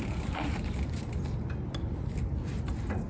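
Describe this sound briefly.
Steady low outdoor rumble starting just after a brief silence, with scattered small clicks and knocks from handling the bags on a loaded bikepacking bike.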